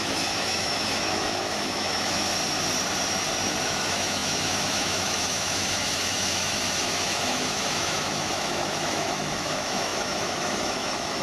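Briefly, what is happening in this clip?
A de Havilland Canada DHC-6 Twin Otter's two Pratt & Whitney Canada PT6A turboprop engines running with the propellers turning as the floatplane taxis on the water.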